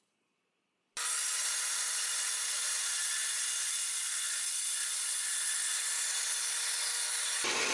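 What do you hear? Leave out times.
Horizontal metal-cutting band saw cutting through a chrome steel socket.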